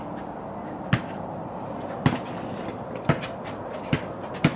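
Basketball bouncing on hard ground: six sharp thuds, about a second apart, the last two coming closer together.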